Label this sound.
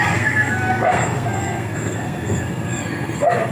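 rooster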